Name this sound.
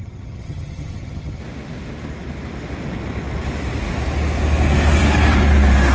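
train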